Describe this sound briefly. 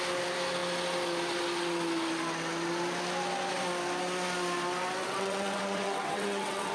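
Claas Jaguar 840 self-propelled forage harvester and the tractor alongside it running under load while the harvester chops grass and blows it into the trailer; the engine pitch wavers slightly.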